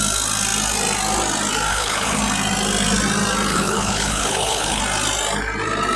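Tractor engine running steadily under load, with the continuous grinding of a rotavator working dry soil.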